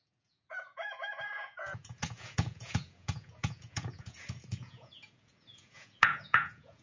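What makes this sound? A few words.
washing vegetables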